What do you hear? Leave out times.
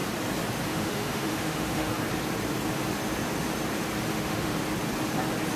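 Mazak Super Turbo X44 CNC laser cutter running.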